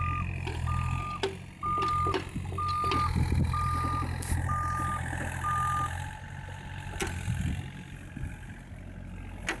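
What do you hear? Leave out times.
Komatsu PC27MR mini excavator's diesel engine running under load as it tracks across snow.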